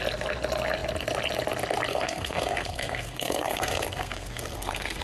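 Hot water pouring steadily into a glass bottle through its stainless steel mesh filter basket.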